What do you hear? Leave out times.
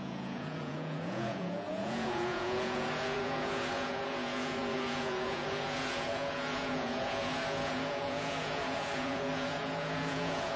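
Monster truck engines running at full throttle in a drag race.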